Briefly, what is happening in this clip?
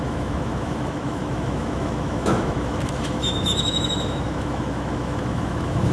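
Street ambience with a steady low hum.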